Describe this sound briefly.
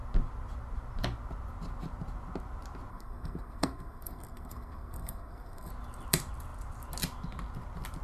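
A handful of small, irregularly spaced clicks and light scrapes of a precision screwdriver working screws inside an opened Nexus 7 tablet, over a faint steady hum.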